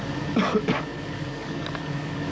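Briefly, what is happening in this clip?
Vehicle engine running with a steady hum.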